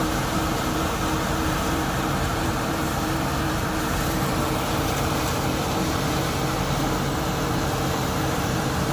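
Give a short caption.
Combine harvester running under load while it cuts and threshes a pea crop: a steady mechanical hum with several constant whining tones from the engine and threshing drives, holding even throughout.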